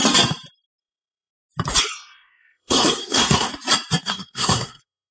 Sound effects > Objects / House appliances
pot-lid
A pot lid being placed or lifted, creating a metal tap or clink. Recorded with Zoom H6 and SGH-6 Shotgun mic capsule.